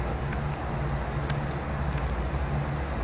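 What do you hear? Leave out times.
Light, scattered clicks and taps of fingers handling a deck of laminated cards, over a steady low hum.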